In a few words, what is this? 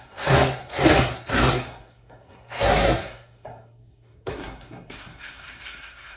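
cordless drill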